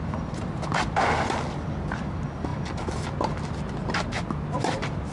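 Tennis ball struck back and forth in a rally on a clay court: sharp racket hits, the loudest about four and a half seconds in, with softer ball bounces in between and a short scuffing rush of noise about half a second in.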